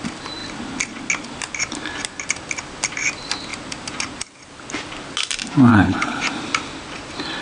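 Small screwdriver ticking and scraping on the little screws of a camera's mirror box as they are worked loose, a scatter of light, irregular clicks. A short vocal sound comes about six seconds in.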